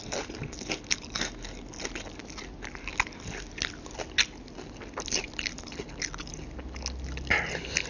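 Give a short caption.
Biting and chewing of cempedak goreng, battered deep-fried cempedak fruit: a run of crisp crunches from the fried batter mixed with wet chewing of the soft fruit.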